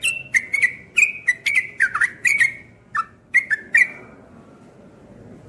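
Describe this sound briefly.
Caged yellow-vented bulbul (trucuk) singing in the rapid 'ropel' style.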